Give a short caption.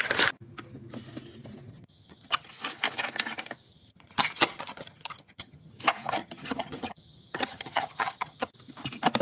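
Close-up handling of plastic-wrapped toiletries and packaging: a dense run of crinkling and rustling with many small clicks.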